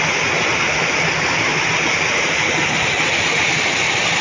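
Water rushing steadily over a small irrigation dam that is running high and overflowing. It makes a loud, unbroken rush.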